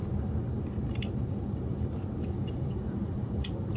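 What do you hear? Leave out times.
Pages of a small paper booklet being turned by hand, with scattered crisp paper clicks and rustles over a steady low background hum.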